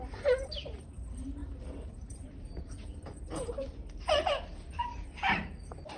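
Small children's short, high-pitched wordless calls and squeals, several times, the loudest two near the end.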